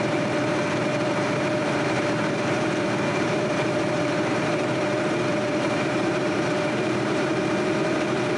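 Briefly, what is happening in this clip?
Steady drone of farm machinery running: a tractor and a Case IH 1660 combine harvesting corn alongside, heard from inside the tractor cab, with a steady whine over the engine noise.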